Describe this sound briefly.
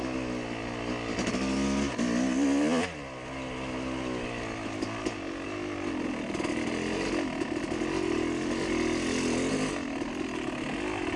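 Dirt bike engine revving up and down under load as it is ridden along a rough trail.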